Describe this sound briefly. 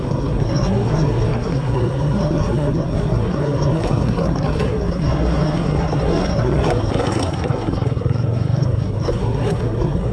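Yamaha Mio scooter's small single-cylinder four-stroke engine: a few knocks and clatter of handling.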